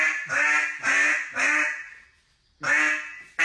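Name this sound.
duck call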